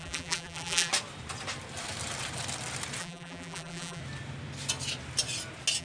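Sharp clatters and crinkles of aluminium foil takeaway containers being handled and a metal spatula against a wok, in two clusters, about half a second in and again near the end, over a steady low hum.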